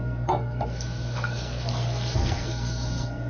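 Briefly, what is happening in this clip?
Sports drink poured from a plastic bottle into a small drinking glass.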